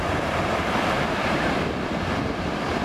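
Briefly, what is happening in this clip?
Surf washing onto a sandy beach, mixed with wind buffeting the microphone. The sound jumps abruptly in level and tone several times.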